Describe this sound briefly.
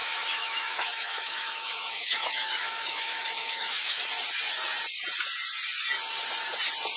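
A steady hiss, with a few faint clicks now and then.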